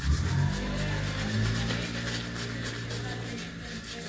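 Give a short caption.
Shaving brush working soap lather over a bearded face: faint, soft scrubbing of bristles on stubble.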